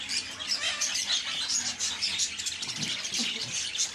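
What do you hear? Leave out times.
A crowded aviary of small cage birds, yellow parakeets among them, chirping and squawking: many short, high calls overlapping without a break.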